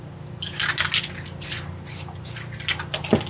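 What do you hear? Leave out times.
Gloved hand rubbing and pressing on a spray-paint painting.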